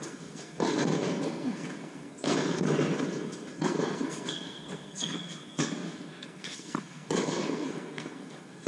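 Tennis rally in an echoing indoor court: racquets hitting the ball and the ball bouncing on the hard court, sharp pops every second or so, each followed by a long echo.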